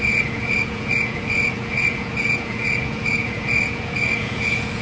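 Cricket chirping, short even chirps at about three a second, over faint steady room hiss.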